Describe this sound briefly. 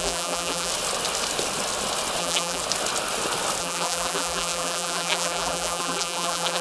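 Steady rain falling, an even hiss with faint scattered drop taps, growing slightly louder over the span.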